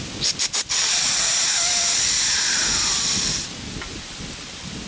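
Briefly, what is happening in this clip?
Strong wind buffeting the microphone with a steady low rumble.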